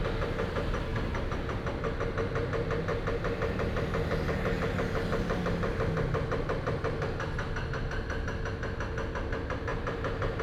Dazhuang Rd., Xiangshan Dist., Hsinchu City - Removal of factory buildings
Removal of factory buildings, traffic sound, Binaural recordings, Sony PCM D100+ Soundman OKM II